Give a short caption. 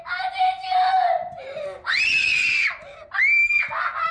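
High-pitched voices shouting and screaming.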